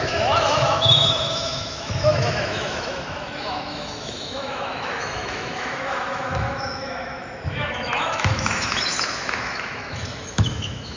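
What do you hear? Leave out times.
Indoor basketball game: a basketball bouncing on the court in repeated knocks, with players' voices calling out now and then, echoing in the hall.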